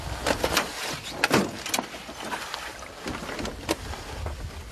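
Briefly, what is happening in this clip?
Scattered sharp clicks and light knocks from fishing tackle and reel against the side of an aluminium boat, about half a dozen spread irregularly over a steady outdoor hiss.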